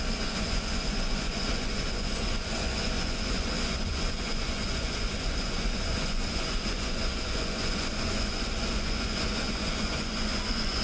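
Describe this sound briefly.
Engine and road noise of a state-transport bus heard from inside the driver's cabin while cruising on the highway: a loud, steady drone with a thin high whine over it.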